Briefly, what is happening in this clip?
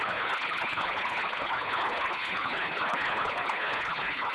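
Steady rushing noise of wind and water on a Solo sailing dinghy under way, even and unbroken.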